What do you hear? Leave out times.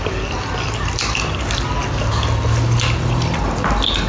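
Close-up eating sounds of two people eating Maggi instant noodles and steamed momos by hand: slurping noodles and wet chewing, with scattered short wet clicks and smacks.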